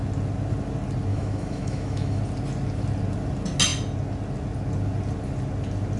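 Breaded hammour fillets shallow-frying in a pan of oil, the oil giving faint scattered crackles over a steady low hum. A single sharp click stands out about four seconds in.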